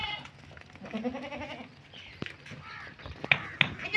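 A nanny goat and her kids bleating several times, with high-pitched bleats loudest at the start and at the very end. A few sharp clicks come about three and a half seconds in.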